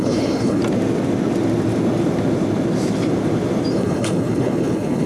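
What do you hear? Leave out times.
Steady cabin noise of an Airbus A330 airliner in flight, an even low rush of engines and airflow.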